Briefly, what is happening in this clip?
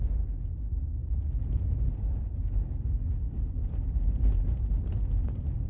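A vehicle driving along a winding mountain road, heard as a steady low rumble of engine and road noise that holds even throughout.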